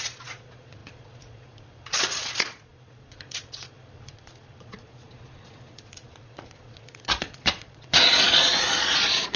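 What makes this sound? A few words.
scoring knife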